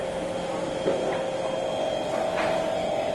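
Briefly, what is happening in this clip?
Inside a Kawasaki C151 metro car.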